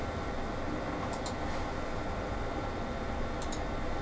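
A few faint computer mouse clicks, in two small pairs, over quiet room noise.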